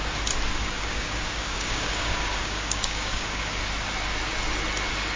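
A few faint computer mouse clicks, a second or so apart, over a steady low hiss.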